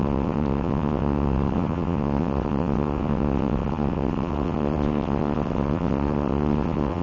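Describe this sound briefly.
Diesel engine of the Alizé passenger shuttle boat running at idle while moored, a loud, steady low rumble with a faint steady tone above it.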